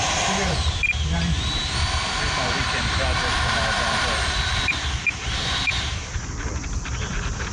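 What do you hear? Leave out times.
Distant high whine of a Freewing Avanti's 80 mm 12-blade electric ducted fan, wavering in pitch as the throttle changes on approach.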